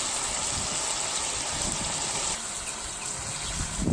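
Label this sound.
frying food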